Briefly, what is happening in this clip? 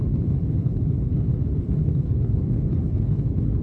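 Steady low rumble of a jet airliner's cabin in flight.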